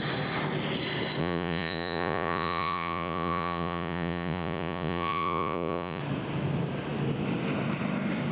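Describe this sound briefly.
Dense street traffic heard from a moving motorbike: a steady engine drone under the noise of surrounding motorbikes and cars.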